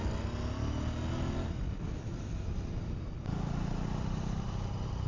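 Royal Enfield Interceptor 650's 648 cc parallel-twin engine heard from the rider's seat under way: its pitch rises as it pulls for about the first two seconds, breaks off for over a second, then runs steady again, over wind rush.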